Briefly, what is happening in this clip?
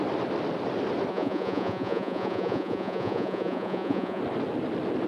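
Wind blowing across the camcorder microphone.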